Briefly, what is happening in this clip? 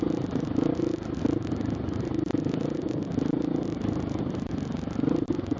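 Enduro dirt bike's engine running as it is ridden, the throttle rising and falling, with the bike rattling over rough ground.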